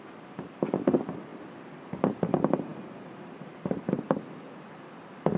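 Fireworks display: four volleys of rapid sharp bangs, about a second and a half apart.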